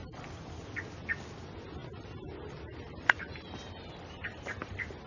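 Birds chirping and calling in short scattered notes over a low rumble, with a steady high-pitched tone throughout and one sharp click a little past the middle.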